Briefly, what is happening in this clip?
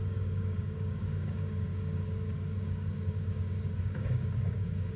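Hitachi Zaxis 210 amphibious excavator's diesel engine running steadily as the machine moves on its pontoon tracks, a constant low hum without revving.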